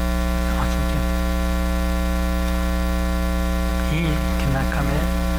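Steady electrical mains hum at near-silence level, with a faint voice murmuring briefly about a second in and again from about four seconds in.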